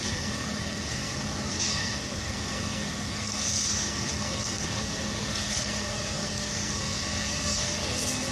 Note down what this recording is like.
Contact mic placed on a metal tram pole in Stromovka Park. This was made during an excursion for the New Maps of Time sound workshop in October 2009. You can hear the voices of some of the participants talking in the background